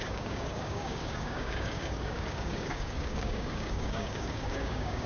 Sahurs, France - Locust
A powerful locust sing in the grass of a pasture.